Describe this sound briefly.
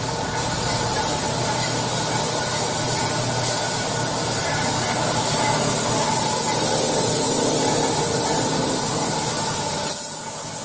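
Wide belt sanding machine running, its abrasive belts grinding stainless steel handsaw blades to a satin finish: a loud, steady hiss over a machine hum.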